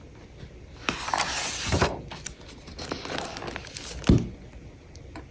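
A picture book being handled and closed: pages and cover rustle and slide, then one sharp thump a little past three and a half seconds in.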